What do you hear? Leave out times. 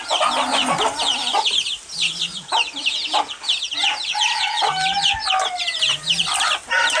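Chickens clucking in low short calls over fast, high chirping.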